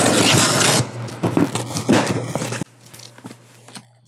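Cardboard box being handled and opened: a loud tearing for about a second, then rustling cardboard with two sharp knocks, dying down to faint ticks and one short click near the end.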